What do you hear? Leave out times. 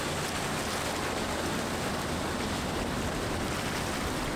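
Twin outboard engines of a passing center-console powerboat running at speed over wash and wind noise on the microphone.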